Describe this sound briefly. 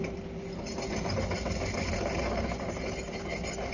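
Construction-site machinery running: a steady hum with rapid rattling and clattering.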